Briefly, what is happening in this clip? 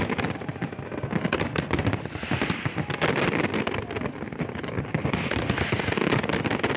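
Large aerial fireworks display: a dense, continuous barrage of shell bursts with crackling, the bangs following each other too fast to count.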